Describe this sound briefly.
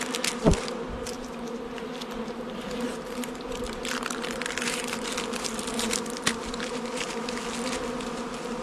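Many honeybees buzzing around open hives, a steady hum with a low and a higher tone.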